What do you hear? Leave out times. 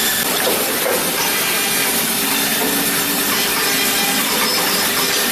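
Large horizontal band sawmill running, a steady mechanical noise with a hum, broken by a few short clacks.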